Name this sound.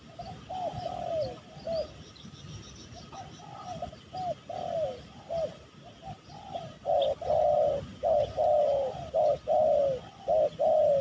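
dove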